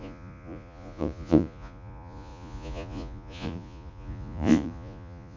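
Handling noises: scattered clicks and knocks as a redfish is worked out of a mesh landing net and clamped in a plastic fish grip, over a low steady rumble. The two loudest knocks come a little under one and a half seconds in and just before four and a half seconds in.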